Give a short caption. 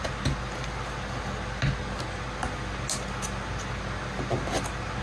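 Light clicks and taps of small wooden model-kit parts as wall panels are pressed into place between the pillars: scattered single taps.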